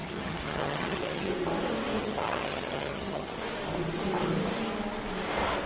Burbiskis manor, Lithuania, museum
Inside Burbiskis Manor's museum